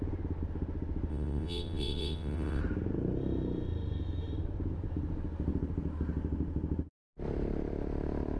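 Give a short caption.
Motorcycle engine running while riding, its pitch shifting several times as the throttle and gears change.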